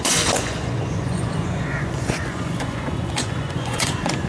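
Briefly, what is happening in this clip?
A single shot from a .22 SPA/Artemis P10 PCP air rifle.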